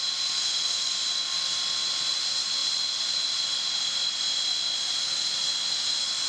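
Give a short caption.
Twin turbofan engines of a Sukhoi Su-30 fighter running on the ground with a high whine.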